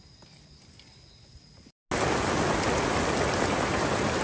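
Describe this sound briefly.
Rain in several cut-together clips.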